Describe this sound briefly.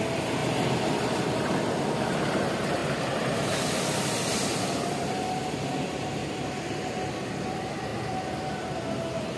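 Diesel engine of a large intercity coach bus running as it pulls out and drives off.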